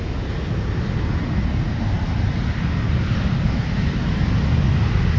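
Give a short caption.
Boeing 737's CFM56 jet engines at takeoff thrust during the takeoff roll: a deep, growling rumble that grows steadily louder.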